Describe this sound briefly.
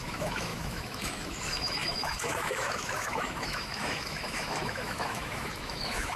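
Dog swimming and paddling in a shallow stream.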